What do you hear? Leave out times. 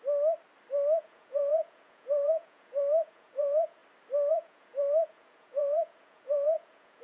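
Brown hawk-owl (brown boobook) calling.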